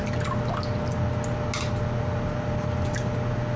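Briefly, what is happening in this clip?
Light syrup ladled from a metal ladle into glass jars of packed peaches. There is dripping and pouring, with a few sharp clinks of the ladle against the jars.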